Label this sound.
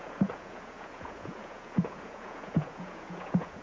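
thuds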